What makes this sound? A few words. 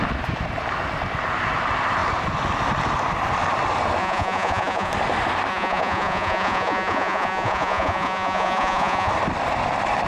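jet engine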